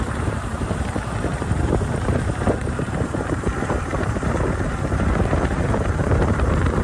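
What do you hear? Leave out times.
Motorcycle engines with a steady rush of stream water.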